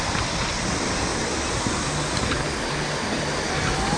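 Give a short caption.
Wind buffeting a GoPro's microphone: a steady rushing noise with a fluttering low rumble.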